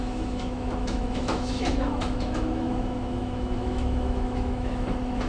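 Cabin noise inside a Volvo B5LH hybrid bus: a steady hum over a low rumble, with a few light rattles and clicks between about one and a half and two and a half seconds in.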